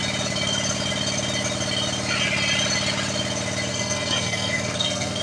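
Small riding lawn-tractor engine running steadily at idle while the tractor's crane arm lifts; it gets a little louder near the end.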